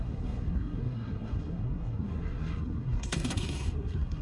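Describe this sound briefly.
Steady low mechanical hum of rooftop HVAC equipment running, with a few short clicks and rattles of tools being handled.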